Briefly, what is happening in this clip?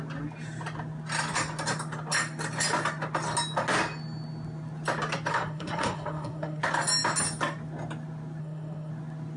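Metal cutlery clinking and knocking in irregular bursts as knives are handled at a kitchen counter, with sharp metallic ringing clinks, over a steady low hum.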